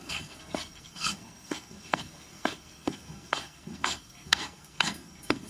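Spatula scraping and knocking against a kadhai as whole-wheat flour is stirred and roasted in ghee, about two strokes a second.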